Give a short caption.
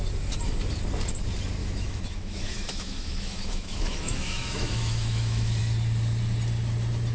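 Cab interior sound of a Mercedes-Benz Actros MP1 2643 truck on the move: the diesel engine's steady drone with road rumble.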